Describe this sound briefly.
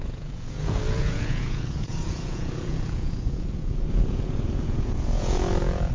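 Off-road dirt-bike engines running, heard through a helmet-mounted camera.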